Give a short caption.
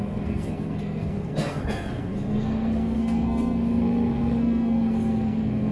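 Engine of a Solaris Urbino 12 CNG city bus running, a steady low hum heard from inside the passenger cabin.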